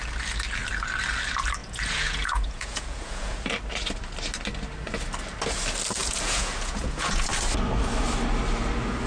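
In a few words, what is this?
pouring water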